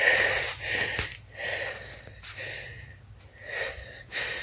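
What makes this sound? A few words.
breathing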